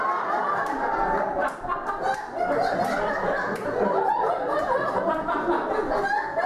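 Audience laughing loudly and continuously.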